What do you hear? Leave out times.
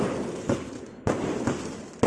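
A 134-shot firework cake firing shot after shot.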